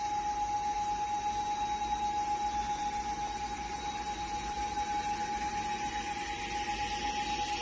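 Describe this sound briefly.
Four-cavity semi-automatic bottle blowing machine running.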